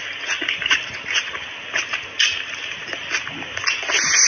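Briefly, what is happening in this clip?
Close-miked chewing of a green vegetable: irregular small clicks, smacks and crunches from the mouth.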